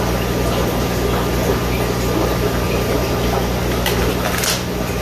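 Steady low electrical hum with a faint hiss, and a couple of light clicks about four seconds in from hands handling plastic airline tubing and fittings.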